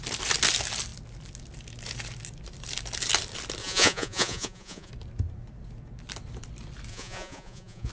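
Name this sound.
pack wrapper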